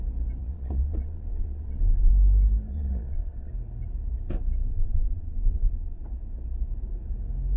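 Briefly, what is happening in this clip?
Steady low rumble of a car driving slowly in heavy city traffic, heard from inside the car, with a few sharp clicks.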